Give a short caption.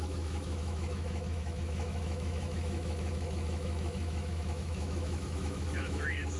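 Turbocharged 6.0 LS V8 idling steadily, its level even throughout.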